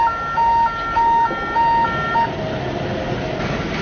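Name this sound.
crane alarm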